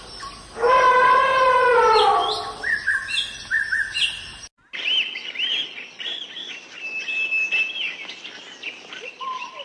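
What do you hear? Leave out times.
Elephant trumpeting.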